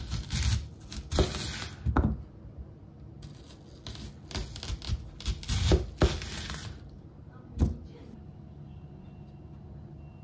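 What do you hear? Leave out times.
Large kitchen knife slicing through a peeled raw onion on a cutting board.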